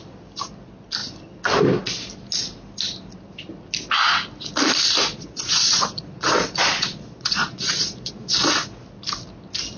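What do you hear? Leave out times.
Close-up eating sounds of a person biting, chewing and tearing saucy braised meat off the bone with gloved hands: a steady string of short, irregular wet smacks and bites.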